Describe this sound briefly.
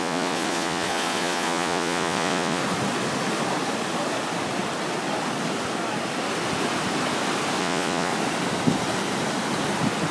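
Surf breaking and washing up a sandy beach in a steady, unbroken rush.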